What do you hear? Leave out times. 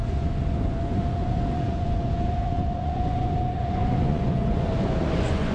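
Wind rushing over the microphone of a tandem paraglider in flight.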